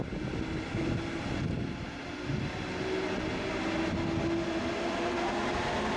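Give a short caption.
Push-pull train of double-deck carriages pulling away.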